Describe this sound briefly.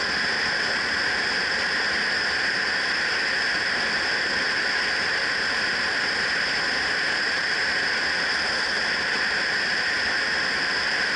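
Steady rush of wind and road noise on a helmet-mounted action camera on a motorcycle riding at road speed, a constant loud hiss with no change.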